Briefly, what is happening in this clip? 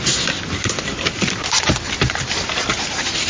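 Wooden poles, sticks, rope and leaves being handled while a stick frame is lashed together: irregular crackling, rustling and light knocks.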